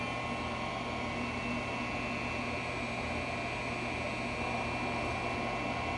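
Steady electrical hum of a powered-up Syil X7 CNC mill, with a thin high whine above it.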